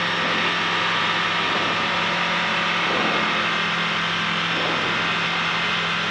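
Skyranger Swift 2 microlight's engine and propeller running steadily at take-off power, holding one even pitch, as the aircraft leaves the grass runway and climbs away in a touch-and-go.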